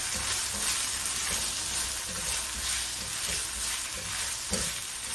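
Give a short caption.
Chopped onion and ginger-garlic paste frying in hot oil in a wok, stirred with a spatula. There is a steady sizzle with occasional soft scraping strokes.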